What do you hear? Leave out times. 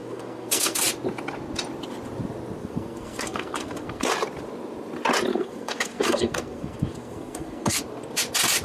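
Air-driven pop rivet gun setting rivets, fired about half a dozen times: each pull is a short, sharp burst.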